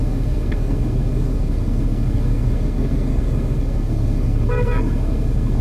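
Steady low rumble of a car's engine and cabin, heard from inside the car in slow traffic, with one short car-horn beep about four and a half seconds in.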